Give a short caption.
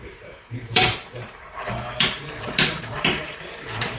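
Metal fork clinking and scraping against a stainless steel frying pan as pieces of chicken are lifted and turned over.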